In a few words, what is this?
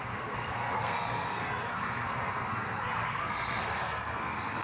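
animal chirps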